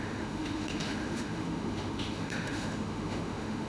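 Two sharp snips of nail nippers cutting back a toenail, about a second and a half apart, with a few fainter ticks from the blades.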